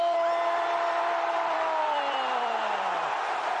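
A football commentator's long drawn-out 'gooool' cry: one vowel held on a steady note for over two seconds, then sliding down in pitch and dying away. Steady crowd noise from the stadium broadcast runs beneath it.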